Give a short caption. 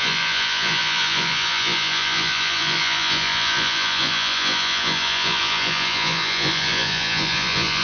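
Steam hissing steadily from the GWR Avonside 0-4-0 saddle tank no.1340 Trojan.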